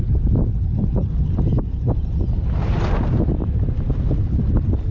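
Wind buffeting the microphone on a moving sailboat, a dense low rumble with short sharp spikes, and a louder rush of noise about three seconds in.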